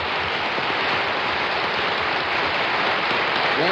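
Studio audience applauding: a dense, even clapping that holds steady throughout, with a man's voice coming in right at the end.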